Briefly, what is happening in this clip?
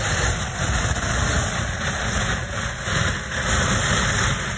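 A 1980s-era Black Cat Gold Glittering Flower fountain firework burning, with a steady hiss of spraying sparks.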